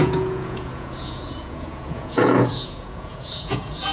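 A mini kamado's metal grill grate and fireclay stones being handled and set in place: light clinks and scrapes, with one sharp knock about two and a half seconds in.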